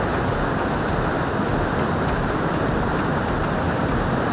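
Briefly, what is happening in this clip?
Waterfall rushing steadily over rock ledges, heard from right beside the cascade.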